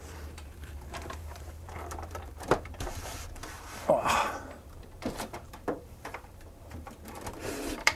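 Handling noise from a heavy PC tower case being slid off a metal shelf and lifted down: scattered knocks and scrapes, with a sharp knock about two and a half seconds in and another near the end, over a low steady hum.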